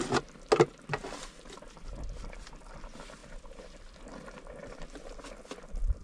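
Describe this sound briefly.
Cooking sounds: scattered clicks and knocks of utensils and vessels being handled.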